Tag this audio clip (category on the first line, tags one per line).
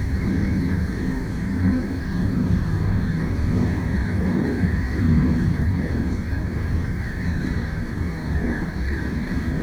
Soundscapes > Nature
modified-soundscape
data-to-sound
sound-installation
nature
alice-holt-forest
field-recording
Dendrophone
raspberry-pi
weather-data
phenological-recording
natural-soundscape
artistic-intervention
soundscape